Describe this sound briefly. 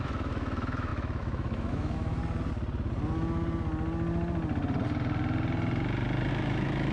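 Dirt bike engine running under load on a trail, the throttle opening and closing so its pitch keeps rising and falling.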